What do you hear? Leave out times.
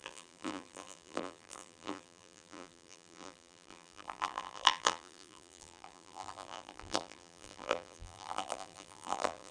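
Close-miked biting and chewing of dry chalk and clay.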